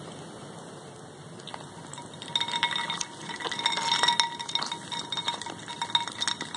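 Ice cubes clinking against a ceramic water bowl and sloshing in the water as two ferrets paw and nose at them. Each knock leaves the bowl ringing. The clinking starts about two and a half seconds in and ends with one loud knock near the end.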